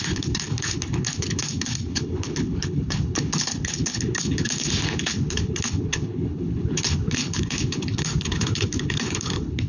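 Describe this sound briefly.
A die-cast toy school bus handled and pushed across a wooden surface: scattered clicks and rattles from its wheels and metal body, over a steady low hum.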